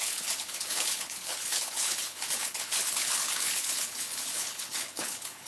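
Plastic packaging of a shop-bought sponge cake crinkling as it is handled and unwrapped, in irregular crackles.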